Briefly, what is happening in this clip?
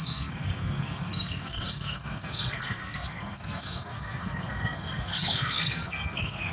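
A steady, shrill insect chorus.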